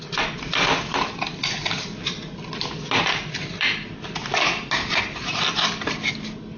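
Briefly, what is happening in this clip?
Glass food container being handled on a table: slid out of its cardboard sleeve and its lid lifted off, a quick run of clinks, knocks and cardboard rustling.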